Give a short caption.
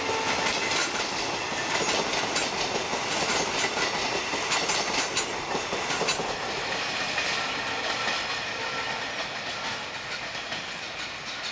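Passenger train coaches rolling past, their wheels clattering over the rail joints.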